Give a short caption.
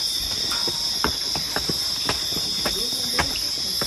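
Chorus of tropical rainforest insects at night: steady, high-pitched shrilling.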